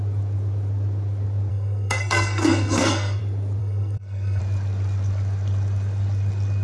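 A flat aluminium lid being set onto an aluminium cooking pot, clanking three or four times with a short metallic ring about one and a half to two and a half seconds in, over a steady low hum.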